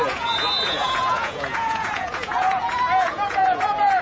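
Loud overlapping voices shouting and calling out at once, with some long held calls.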